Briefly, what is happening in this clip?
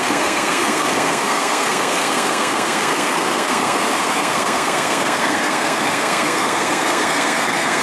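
The Lotrișor waterfall pouring down steep rock slabs into a pool, a steady, unbroken rush of water.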